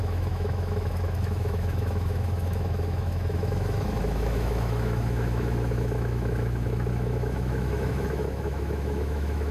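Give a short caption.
Cessna 172's piston engine and propeller running at low power, heard from inside the cabin, as the aircraft taxis and lines up on the runway.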